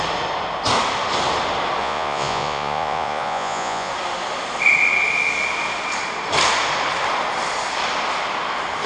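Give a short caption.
Ice hockey play on an indoor rink: a steady wash of skates scraping the ice.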